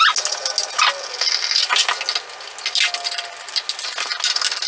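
Light, irregular metallic clicks and clinks of a 5 mm Allen key working the bolts of a Honda XR650R's aluminium skid plate as it is being unbolted.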